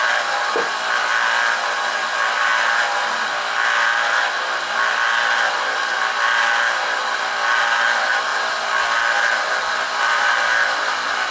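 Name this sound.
belt grinder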